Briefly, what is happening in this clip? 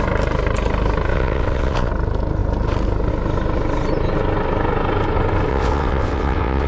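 Fishing boat's engine running steadily, a low droning hum, with a few faint clicks over it.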